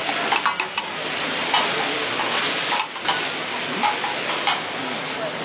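Food sizzling on a cast-iron pot-lid griddle while a spatula stirs and scrapes through it, with sharp clicks of the utensil against the metal.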